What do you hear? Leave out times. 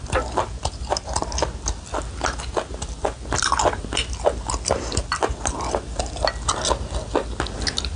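Close-miked chewing and wet mouth clicks of someone eating rice cake and dumpling soup.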